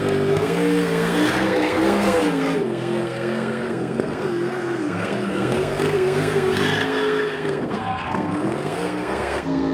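Race car engine revving hard, its pitch rising and falling again and again, with tyres squealing as the car is driven aggressively.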